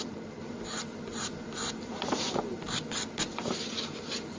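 Pastel pencil scratching faintly across paper in a string of short, quick strokes, with a sharper click near the end.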